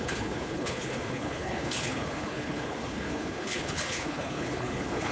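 Sharp metallic clicks and taps as a screw and square nut are fitted by hand into a steel rack rail to hold a patch panel, over a steady background hiss. A short scraping rustle comes near the end.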